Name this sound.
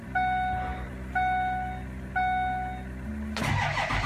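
diesel engine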